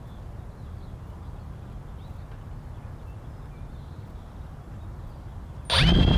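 FPV quadcopter's electric motors spinning up sharply about five and a half seconds in: a loud, high whine that climbs quickly in pitch, holds briefly, then begins to drop near the end. This is a quick throttle blip on the ground, with no takeoff. Before it there is only a low, steady background rumble.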